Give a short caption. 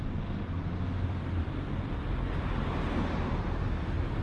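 Cars, mostly Audis, driving off and accelerating away one after another, engine notes rising through the revs and falling back in several pulls.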